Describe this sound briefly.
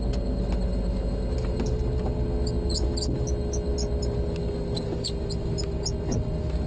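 Light helicopter's engine and rotor running steadily on the ground, heard from inside the cockpit as a constant rumble with a steady hum.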